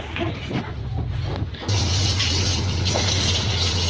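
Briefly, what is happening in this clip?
A few sharp clicks and knocks.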